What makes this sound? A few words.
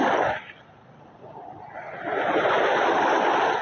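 waves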